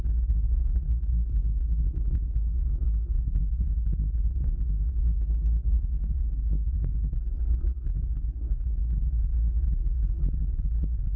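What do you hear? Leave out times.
Steady low rumble of wind buffeting and road vibration picked up by a camera on a road bike's handlebars while it climbs a paved hill.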